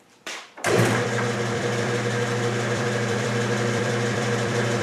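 Enco metal lathe starting up about half a second in and then running steadily with an even motor and spindle hum, its three-jaw chuck spinning free on the machine's first run.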